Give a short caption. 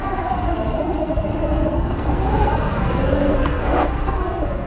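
A Sur Ron X electric dirt bike's motor whining as it rides, the pitch rising and falling with speed. Wind rumbles on the microphone underneath.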